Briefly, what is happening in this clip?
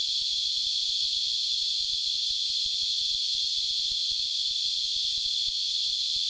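Cicadas singing: a loud, steady, high-pitched whine that holds without a break.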